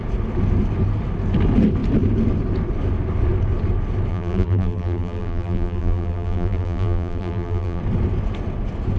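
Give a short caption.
Wind rushing over a GoPro's microphone with low rumble during a bicycle ride.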